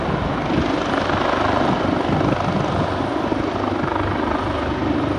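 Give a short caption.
Leonardo AW139 twin-engine helicopter hovering, its turbine and rotor running steadily with a fast, even rotor beat.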